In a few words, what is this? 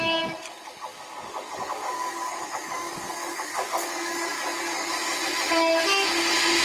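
freight train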